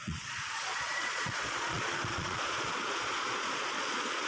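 Rough surf breaking and washing up a sandy beach: a steady rush of wave noise that swells about half a second in and holds, with a low, uneven buffeting of wind on the microphone underneath.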